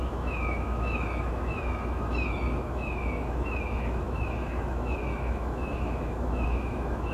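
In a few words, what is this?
bird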